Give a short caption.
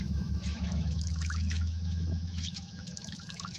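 Water dripping and splashing into a plastic colander as cooked turnip greens are squeezed out by hand, handful after handful, with a low steady hum underneath.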